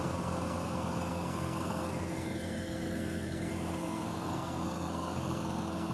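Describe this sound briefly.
Tracked stump grinder's engine running steadily with a hum, as the machine drives past on its rubber tracks with its cutter wheel spinning free of the ground.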